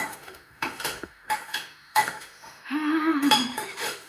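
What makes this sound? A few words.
spoon and pan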